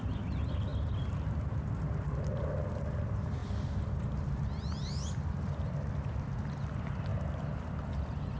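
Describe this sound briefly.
A Canada goose grazing close by, its bill plucking at short grass, over a steady low rumble.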